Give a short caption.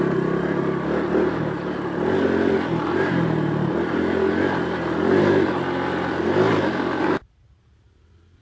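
Honda Pop 110i's small single-cylinder four-stroke engine running under throttle on a dirt track, its pitch rising and falling as the rider opens and closes the throttle.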